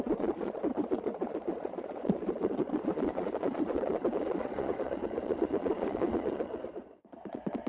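Dance performance soundtrack: a steady, fast-pulsing, machine-like throb that drops out for a moment near the end, then resumes.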